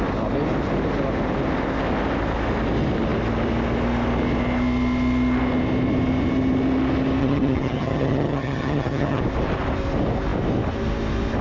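A KTM 125 single-cylinder motorcycle engine running on the move, with wind noise on the microphone. The engine note holds steady for a few seconds, then its pitch changes about seven and a half seconds in and wavers again near the end as the throttle and gears change.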